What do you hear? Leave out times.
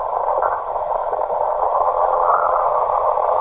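Jet airliner engines running as a narrow-body airliner rolls along the runway: a steady rushing noise with small swells.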